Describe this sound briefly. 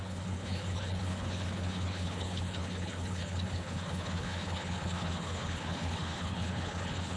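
Kubota R1-551 combine harvester running steadily as it cuts and threshes rice: a loud, even engine drone with a fast pulse to it.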